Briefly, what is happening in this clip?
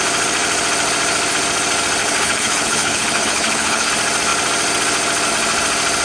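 Bench-run engine with a helical variable camshaft idling steadily at about 900 rpm.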